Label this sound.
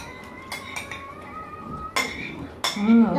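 spoon and bowl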